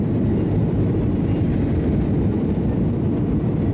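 Boeing 737-800's CFM56-7B jet engines at takeoff thrust, heard from inside the cabin over the wing: a loud, steady low rumble as the airliner lifts off the runway.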